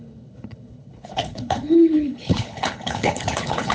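A wet rubber shark hand puppet scrubbing against a sink and faucet: a quick, dense run of scuffing and rubbing noises. A brief hummed voice sound comes about two seconds in.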